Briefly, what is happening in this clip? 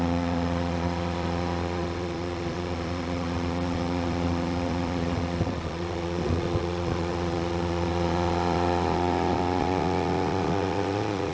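Motorcycle engine running under way.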